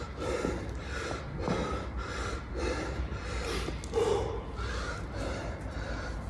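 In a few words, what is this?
breathing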